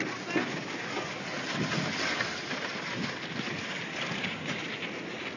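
Steady rushing of wind on the microphone out on an open snowy slope, with faint scattered sounds of distant voices.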